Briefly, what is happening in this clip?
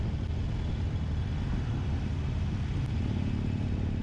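A vehicle's engine running steadily.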